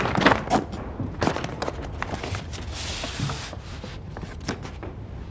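Light footsteps and small clicks and knocks of things being handled, with a brief hiss a little after two and a half seconds in.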